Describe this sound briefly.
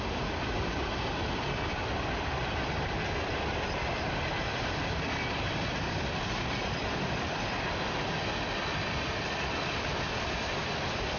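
A freight train passing.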